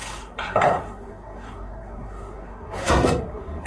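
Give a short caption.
Screwdriver clicking and scraping against the screws and sheet-metal case of a microwave oven as the panel cover screws are taken out.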